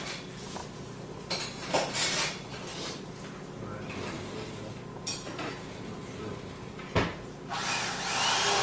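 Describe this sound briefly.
Electric carving knife buzzing through a turkey, with a wavering whine.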